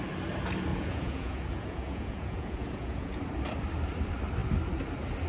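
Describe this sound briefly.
City street traffic ambience: a steady low rumble of road vehicles, with a few faint clicks.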